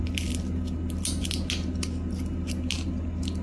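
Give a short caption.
Foil sweet wrapper crinkling and crackling as it is peeled open by hand: a run of irregular sharp crackles.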